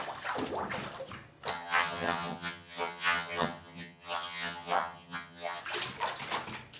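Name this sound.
water sloshing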